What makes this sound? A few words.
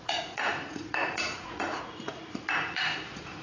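scoop on bowl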